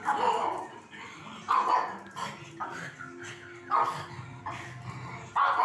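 Pug barking excitedly at animals on the television, a handful of short sharp barks about a second and a half apart, the loudest near the end.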